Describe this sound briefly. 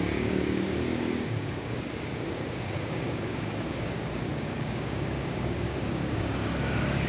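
Steady road traffic rumble, motorcycles and cars passing close by, swelling and fading as they go.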